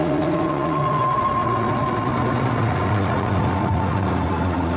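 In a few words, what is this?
helicopter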